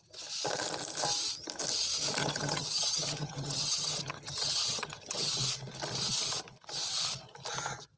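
Kitchen knife blade shaving a dried pure-cement round: a run of rasping, crunchy scrapes starting about half a second in, with dry crumbs and powder pattering down into a wicker basket.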